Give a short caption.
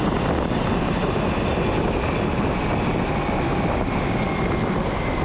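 ÖBB 4024 Talent electric multiple unit running at speed, a steady rush of wheel-on-rail rumble and wind.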